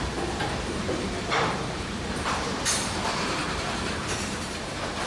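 Train rolling by on the rails: a steady rumble with sharp clanks, the loudest about one and a half seconds in and another about two and a half seconds in.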